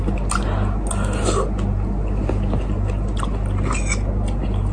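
A person chewing a mouthful of instant noodles, with a few soft clicks scattered through, over a steady low hum.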